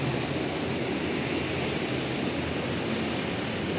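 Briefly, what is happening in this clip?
Steady outdoor town noise: the even hum of distant traffic.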